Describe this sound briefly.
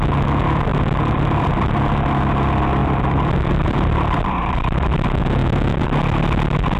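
Vehicle engine running loud and continuous, its pitch rising and falling as it is driven through a series of bends, heard through a camera microphone.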